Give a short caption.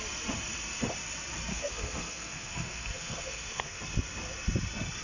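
Hudswell Clarke 0-6-0 saddle tank steam locomotive working a passenger train.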